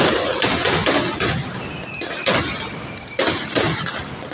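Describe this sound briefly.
Mascletà firecrackers going off in a dense, continuous barrage of loud, rapid bangs, with a few short falling whistles among them.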